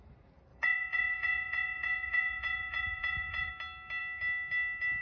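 Railroad grade-crossing warning bell starting suddenly about half a second in and ringing steadily at about three strokes a second: the crossing signals activating for an approaching train.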